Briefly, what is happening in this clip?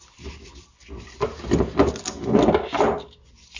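Small clamp being tightened on a cleaver's freshly glued wooden handle scales.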